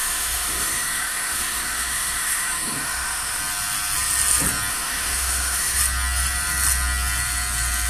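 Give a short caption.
Powertec TR 1700 cordless hair clipper running steadily as it cuts short, thick hair at the nape with the No. 1 guard fitted.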